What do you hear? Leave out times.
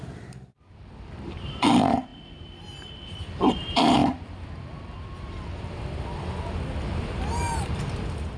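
Roadside outdoor ambience with a steady low traffic rumble and a few short, sharp calls.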